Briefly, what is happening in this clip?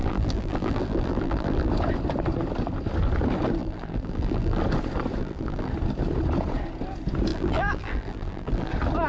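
Mountain bike riding fast down a dry dirt forest trail: continuous tyre and ride noise with frequent knocks and clatter from the bike over roots and rocks, under a low rumble of wind on the microphone.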